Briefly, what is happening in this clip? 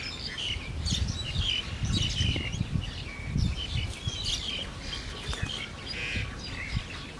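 Wild birds chirping and singing continuously in a dense chorus of short, quick calls.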